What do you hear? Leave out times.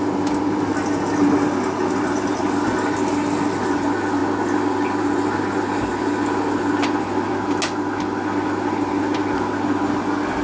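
A steady machine hum with a few light clicks and taps as a small microswitch and multimeter probes are handled.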